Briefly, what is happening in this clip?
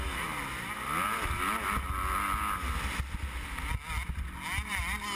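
Motocross dirt bike engine revving hard, its pitch climbing and dropping again and again as the rider throttles and shifts over rough ground. Heavy wind buffets the camera's microphone, with scattered sharp knocks.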